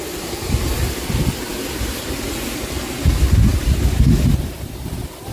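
Wind buffeting the microphone in uneven low gusts over a faint steady hiss, strongest a little past the middle.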